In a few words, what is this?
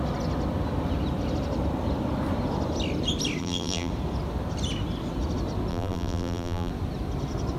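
fountain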